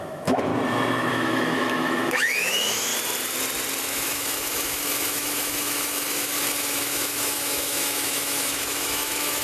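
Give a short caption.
Crankshaft belt polishing machine working the journals of a 1970 Porsche 911E crankshaft as it turns slowly in a lathe, lightly polishing the surface rather than removing material.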